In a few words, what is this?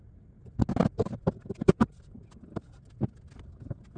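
woodworking clamps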